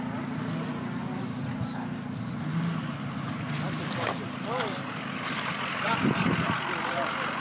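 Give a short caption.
Ford F-250 diesel pickup's engine running at low revs, a steady low drone, as the truck backs slowly through mud.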